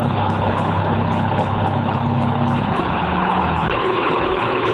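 Heavy diesel engine of a mobile crane running steadily at work, its pitch shifting about three seconds in and again about a second later.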